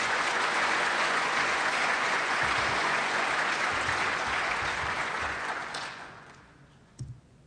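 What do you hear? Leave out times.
Audience applauding.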